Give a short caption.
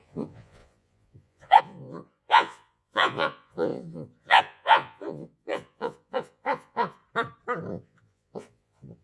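Puppy barking at a plastic ring toy: a few loud barks.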